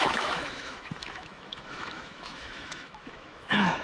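Splashing as a released trout kicks free of the hand in shallow river water, dying down within the first second into faint running water. A short loud burst comes near the end.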